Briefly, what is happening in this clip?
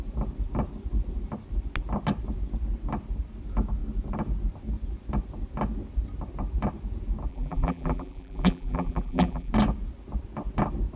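Harvest mice scrambling around their enclosure and its plastic exercise wheel.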